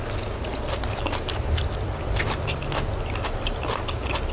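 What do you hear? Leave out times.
Close-up eating sounds: a person chewing.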